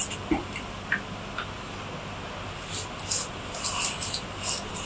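Small metal-bodied trimming plane (a Kakuri replacement-blade hobby plane) taking thin shavings off a wooden strip: faint short scraping strokes, with small clicks and a light knock about half a second in. The freshly adjusted blade is now biting into the wood.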